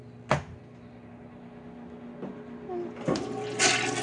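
Handling noise from a handheld phone being moved: a sharp knock about half a second in and a swell of rustling near the end, over a steady low hum.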